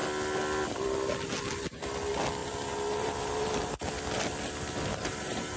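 Honda CB250 Twister's fuel-injected single-cylinder engine running at high revs as the bike accelerates at highway speed, breathing through an open BMB pod air filter fitted straight to the throttle body. Wind rushes steadily over the microphone.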